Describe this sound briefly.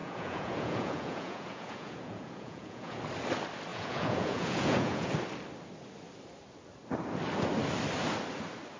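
Ocean surf.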